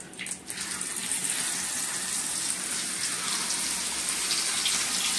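Chili-marinated whole fish going into hot oil in a frying pan: a couple of light knocks, then sizzling that starts about half a second in and grows steadily louder.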